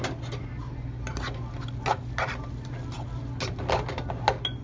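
A utensil stirring and mixing noodles in a frying pan, with irregular clinks and scrapes of the utensil against the pan, over a steady low hum.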